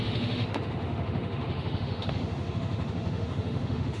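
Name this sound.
boat engine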